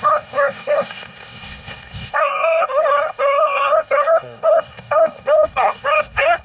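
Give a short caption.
Rabbit-hunting beagles barking and baying at close range on a cottontail in the brush.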